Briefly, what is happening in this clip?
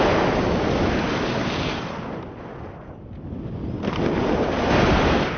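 Rushing hiss of skis sliding over snow, mixed with wind buffeting the camera microphone.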